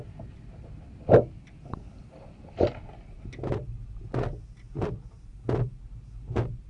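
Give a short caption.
Underwater hydrophone recording during a descent.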